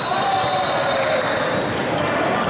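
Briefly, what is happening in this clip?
Echoing hubbub of many voices in a large hall during indoor volleyball play, with scattered sharp ball hits and short high-pitched squeaks, typical of sneakers on a sport court.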